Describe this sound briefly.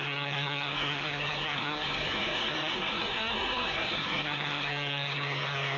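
Motor and propeller of a radio-controlled Super Cub model plane in flight, heard from on board: a loud, steady hum with a thin high whine over a dense hiss of rushing air.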